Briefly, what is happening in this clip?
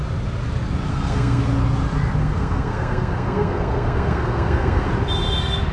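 Road traffic running steadily, a low rumble of passing car and bus engines.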